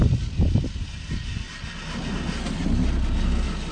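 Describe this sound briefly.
Wind buffeting the microphone in irregular gusts over the steady rush of seawater along a sailing yacht's hull.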